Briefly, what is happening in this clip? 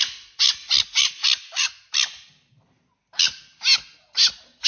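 A small animal's high-pitched chattering cries.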